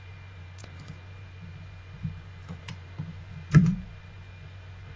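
A handful of faint, scattered computer mouse clicks, the loudest nearly four seconds in, over a faint steady low hum.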